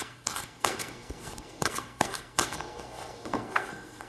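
Tarot cards being handled and drawn from the deck: an irregular run of sharp flicks and taps of card stock.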